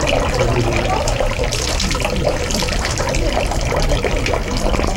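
Water running steadily from a temple fountain's metal dragon-head spout and splashing into the basin. A stream is poured from a metal ladle over a hand onto the stone, with many small drips and splashes throughout.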